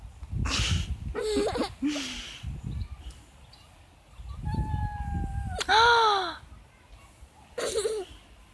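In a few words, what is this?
child voice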